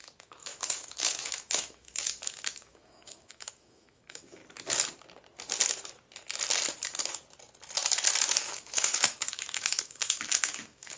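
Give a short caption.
Plastic packaging crinkling and rustling as it is handled, in irregular bursts with brief pauses.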